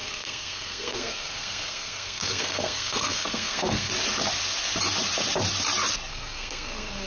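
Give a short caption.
Chopped onion, green chilli and sliced vegetables sizzling in hot oil in a frying pan, with a metal spatula stirring and scraping against the pan in clusters of clicks and knocks.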